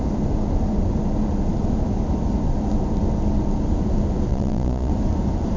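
Steady low rumble of a car driving, road and engine noise heard from inside the moving car.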